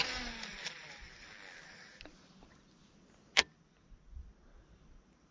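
Baitcasting reel's spool whirring as line pays out on a cast of a topwater frog lure, the whir fading away over about two seconds as the spool slows. A single sharp click follows near the middle, then a few faint ticks.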